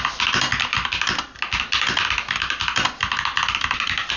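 Fast typing on a computer keyboard: a quick run of key clicks, with a short break about one and a half seconds in.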